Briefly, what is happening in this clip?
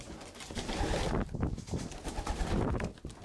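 Young racing pigeons cooing, several low coos one after another that swell and fade.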